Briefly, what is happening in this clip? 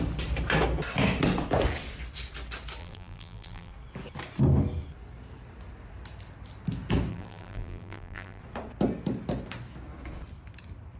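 Clicks, taps and knocks of small plastic parts and a clear plastic clamshell being handled on a tabletop.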